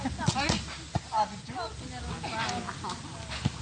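Sharp smacks of a small ball being kicked and struck. Two come close together about half a second in and single, fainter ones follow later, with players' voices calling out in between.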